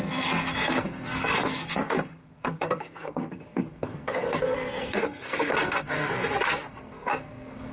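Handling noise: things being rubbed, shifted and knocked together, with many short rustles and sharp clicks and light clatter.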